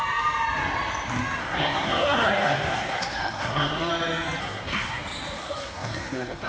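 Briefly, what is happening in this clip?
Basketball being dribbled and bounced on a gym court during a game, with players and spectators calling out and talking throughout, in a large indoor hall.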